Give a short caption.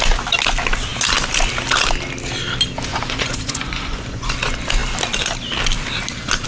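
Tree-climbing gear clinking and scraping against the bark as a climber works his way up a tree trunk on a rope, with irregular sharp clicks and knocks over a steady low hum.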